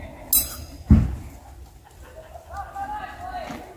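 A single sharp metallic clink about half a second in, then a dull knock, as a small aluminium camp kettle is handled. A faint voice is heard near the end.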